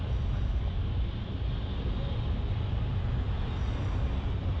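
Steady low rumble and hiss from a bicycle ride along city streets: wind on the microphone and street traffic.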